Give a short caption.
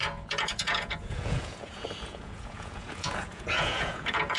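Ratchet spanner clicking in quick bursts as a nut is wound along a threaded-rod puller, straining to draw a seized rear lower suspension bush out of a BMW E65's hub carrier.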